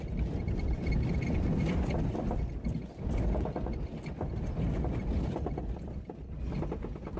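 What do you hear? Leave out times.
Jeep Cherokee XJ driving off-road: a heavy, uneven rumble of engine and tyres over rough ground.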